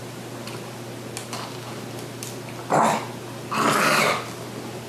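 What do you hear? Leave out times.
A person eating a milk-soaked tortilla burrito: faint wet mouth clicks.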